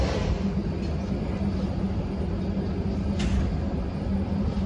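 Steady low mechanical hum and rumble of airport background noise heard through terminal glass, with a short hiss about three and a half seconds in.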